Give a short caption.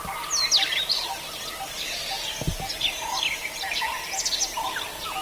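Outdoor ambience of many birds chirping and calling.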